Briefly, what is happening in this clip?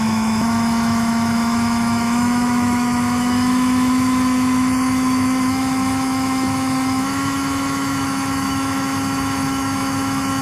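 Mini DC motor with a metal reduction gearbox (KR13004 long-shaft type) running steadily with a high whine.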